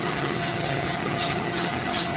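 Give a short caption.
Dried peas being scooped with a metal mesh ladle and stirred in a large iron wok for roasting: scattered rattling clicks and scraping over a steady humming drone.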